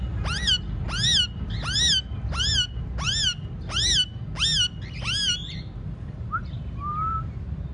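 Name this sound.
parakeet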